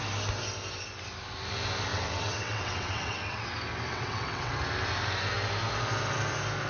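Petrol brush cutters running steadily at high speed, cutting through grass and herbs.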